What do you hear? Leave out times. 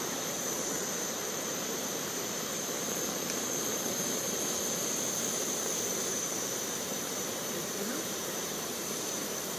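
Steady high insect drone over a constant hiss.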